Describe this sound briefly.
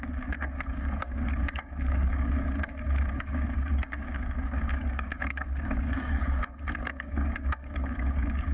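Wind buffeting and tyre rumble on a bike-mounted camera riding fast over a bumpy dirt trail, with frequent rattles and knocks from the bumps.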